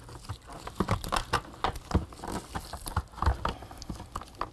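Irregular plastic clicks and knocks as a replacement brush roll and its end caps are pushed and worked by hand into the plastic base plate of an Oreck XL2 vacuum, starting about a second in.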